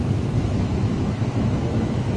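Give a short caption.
CRH2A high-speed electric multiple unit pulling into the platform and slowing, a steady rumble of wheels and running gear, with wind buffeting the microphone.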